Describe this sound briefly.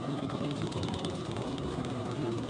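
Wooden fishing boat's engine running steadily as the boat motors in through the waves, over the wash of the sea.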